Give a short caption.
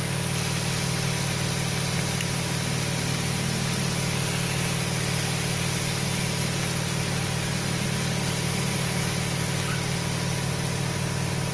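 A steady low mechanical hum runs under a light hiss of frying.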